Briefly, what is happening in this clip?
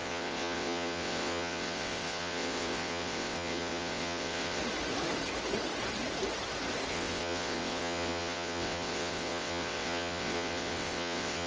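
Water splashing and pouring steadily from a wooden water-scooping wheel (Wasserschöpfrad) as it turns, an even rushing with no breaks.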